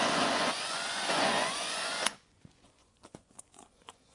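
Cordless hammer drill spinning a Hole Dozer hole saw down into Kaizen foam. It makes a loud whirring for about two and a half seconds, its whine rising and falling, then stops suddenly. Faint handling clicks follow as the cut foam is picked out.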